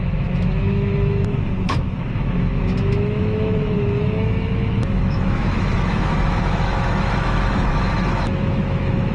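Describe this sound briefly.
John Deere 8R tractor's diesel engine idling steadily, heard inside the closed cab.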